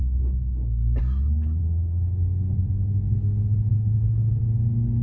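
Mitsubishi Lancer with an HKS axle-back exhaust accelerating, heard from inside the cabin. The exhaust note climbs steadily in pitch after a short click about a second in.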